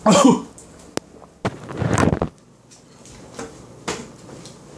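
A man coughing and spluttering after getting water in his face: a short voiced cough at the start, then a harsher, breathy cough about two seconds in. A sharp click and a few small knocks fall between them and near the end.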